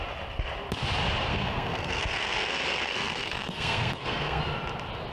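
Aerial fireworks shells bursting: several sharp bangs, about seven in a few seconds, over a continuous rumbling, hissing background of the display.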